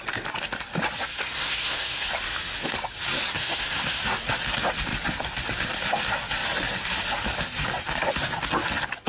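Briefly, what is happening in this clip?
Dry straw rustling and crackling as armloads are dropped onto wet mud and trampled, with the dense clicking of footsteps treading it in.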